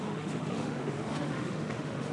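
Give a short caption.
Outdoor city ambience recorded on a stereo microphone pair.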